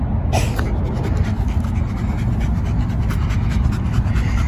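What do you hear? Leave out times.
A dog panting with a rubber ball held in its mouth, over a steady low rumble.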